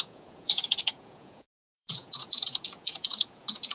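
Computer keyboard typing in bursts of quick keystrokes: a short run at the start, another just under a second in, then a longer, faster run from about two seconds on.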